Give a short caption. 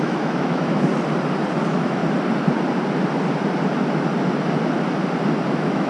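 Shallow rocky river running over stones: a steady, even rush of water.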